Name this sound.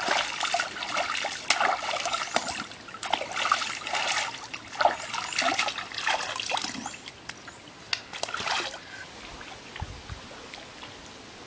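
water splashing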